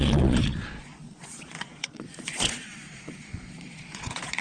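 A brief rumble of wind on the microphone, then a few sharp clicks and light handling noise from a baitcasting rod and reel, with a faint whir as line pays out and a short rattle near the end.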